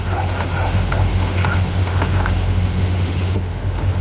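A spoon stirring thick tomato pizza sauce as it bubbles in a metal pot on a gas stove: soft scrapes and small wet ticks over a steady low hum. The stirring stops near the end.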